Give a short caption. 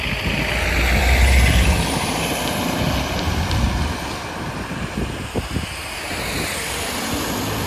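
A car drives past close by over the crossing.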